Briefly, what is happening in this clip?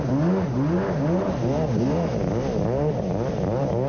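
1990 Kawasaki JS550SX stand-up jet ski's two-stroke twin running hard through a Coffman's half-pipe exhaust, its pitch wavering constantly.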